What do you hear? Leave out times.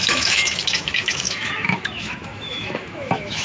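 Hot oil sizzling in a large metal wok while a steel ladle scrapes and clinks against it, lifting out fried potato cubes.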